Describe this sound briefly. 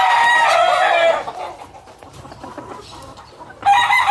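Gamecock roosters crowing one after another.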